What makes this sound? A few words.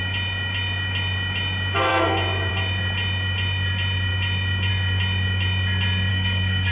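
train horn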